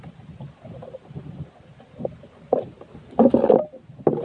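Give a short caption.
Small fishing boat at sea: irregular knocks and water slapping against the hull as it rocks.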